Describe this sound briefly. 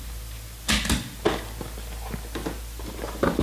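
A few sharp clicks and taps as cards and a box are handled.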